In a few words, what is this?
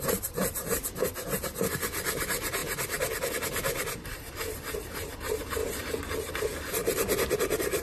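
brush scrubbing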